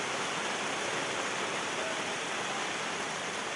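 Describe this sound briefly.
Heavy tropical downpour with strong wind over breaking surf: a steady, dense hiss that keeps the same level throughout.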